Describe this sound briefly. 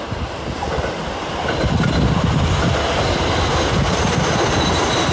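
Electric commuter train running past.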